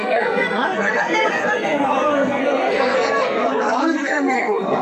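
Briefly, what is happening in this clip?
A crowd of many people talking at once, their overlapping voices merging into chatter with no single voice standing out.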